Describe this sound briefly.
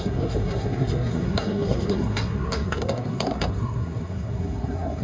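Steady rush of a high-flame gas wok burner as fried rice is stir-fried.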